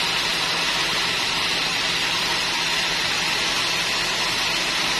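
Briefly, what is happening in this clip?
Band sawmill running steadily, its vertical band saw blade cutting lengthwise through a teak log. There is an even, high-pitched hiss of the cut over the hum of the machine, with no pauses.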